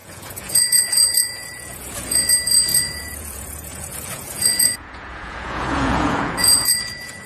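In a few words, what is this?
van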